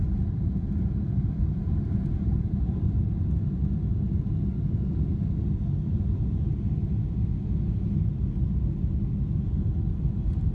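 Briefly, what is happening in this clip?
Steady low rumble heard inside the cabin of a Boeing 777-300ER rolling along the runway just after landing, from the landing gear on the tarmac and the GE90 engines.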